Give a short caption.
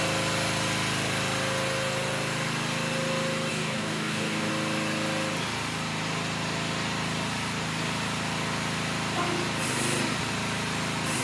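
2022 Visec VC13 mini excavator's 13.5 hp Briggs & Stratton gasoline engine running steadily, its note shifting several times as the hydraulics take load while the machine tracks and works its arm.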